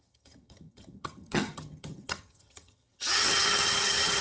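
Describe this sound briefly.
Carbon deposits being scraped off the cast-iron cylinder head's combustion chambers and valve heads with a hand scraper: irregular scratches and clicks.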